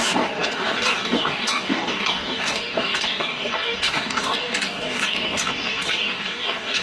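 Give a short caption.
Close-up eating sounds: a person chewing and smacking mouthfuls of rice with spicy fried meat, with many sharp irregular clicks from the mouth and from chopsticks against a ceramic bowl.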